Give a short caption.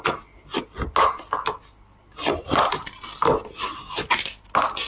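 Cardstock pulled under a bone folder pressed flat on the table to curve it, making a series of short scraping and rustling strokes.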